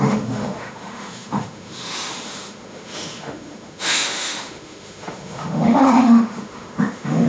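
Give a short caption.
Two boxer dogs growling in bouts as they play tug-of-war with a plush toy.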